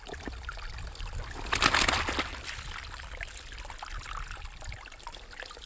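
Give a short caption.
Water pouring and trickling.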